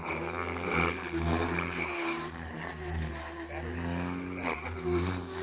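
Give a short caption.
OMPHOBBY M4 Max electric RC helicopter in flight: a steady low rotor hum under a motor and gear whine that rises and falls in pitch as it manoeuvres.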